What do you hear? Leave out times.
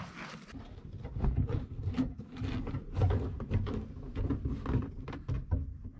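Scattered clicks, knocks and rubbing as an interior trim panel is worked into place against the car body and its screw holes are lined up.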